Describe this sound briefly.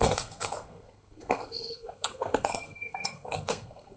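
A string of irregular sharp clicks and knocks, about a dozen.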